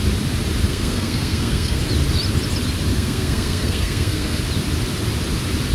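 Wind buffeting the microphone with an uneven low rumble, and a few faint bird chirps about one to three seconds in.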